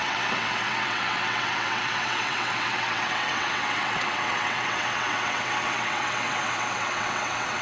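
Handheld electric heat gun running steadily, its fan blowing hot air in an even rush with a faint high whine.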